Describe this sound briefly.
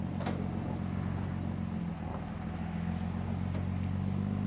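A motor vehicle engine running steadily, its revs dipping and picking back up several times.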